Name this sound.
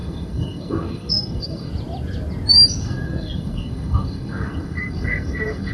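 bird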